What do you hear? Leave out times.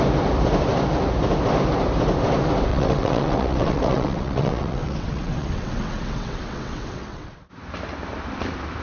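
Shinkansen bullet train running over the elevated concrete viaduct, its wheels clattering over the rail joints of the scissors crossing.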